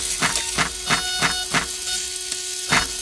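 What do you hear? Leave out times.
Clockwork of a 1585 table ship automaton running.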